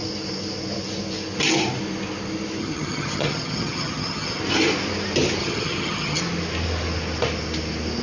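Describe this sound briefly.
Fried rice being scooped from a large metal wok into a stainless steel serving tray: about ten sharp, irregular knocks of the scoop against the wok and tray, over a steady hum.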